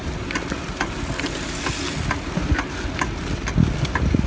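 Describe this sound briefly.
Adult three-wheeled bicycle rolling along a concrete path: a low rumble of tyres and wind on the microphone.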